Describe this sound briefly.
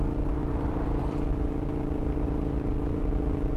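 Modified 865cc big-bore Royal Enfield Interceptor parallel-twin engine running under way through high-flow headers and mufflers, a raw exhaust note. The note holds mostly steady.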